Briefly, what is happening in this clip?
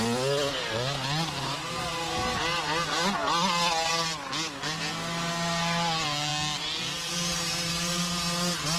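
Several small youth dirt bike engines revving hard as they pass close by, one after another. Their pitch climbs and drops over and over with throttle and gear changes, and the engines overlap.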